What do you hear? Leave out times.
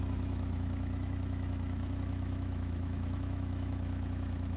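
Outboard motor idling steadily with its cowling off, cooled from a garden hose.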